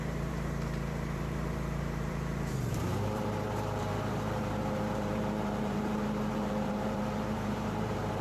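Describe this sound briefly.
Cub Cadet Ultima ZT1 zero-turn mower's engine running just after starting.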